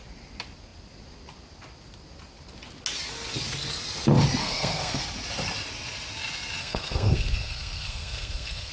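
Small clicks as the Lego Technic 4x4 model's centre differential is locked by hand. About two and a half seconds in, the model's electric motor and gear train start up suddenly and run with a steady whirring as it drives up the ramp with the centre diff locked. A loud thump comes soon after, with smaller knocks a few seconds later.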